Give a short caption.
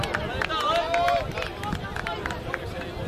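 Rugby players shouting calls to each other across the pitch, with a scatter of sharp clicks and a steady low rumble underneath.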